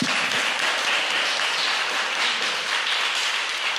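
Audience applauding: many hands clapping together in a steady patter.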